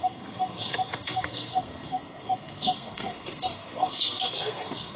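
Outdoor ambience of insects and birds: a steady high insect drone, with a short low call repeated about three times a second. A few brief sharp sounds come through the middle, the loudest pair about four and a half seconds in.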